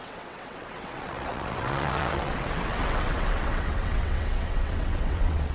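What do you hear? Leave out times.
A car driving up.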